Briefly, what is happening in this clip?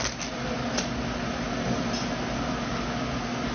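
Steady hiss of room noise with a few soft clicks and rustles scattered through it.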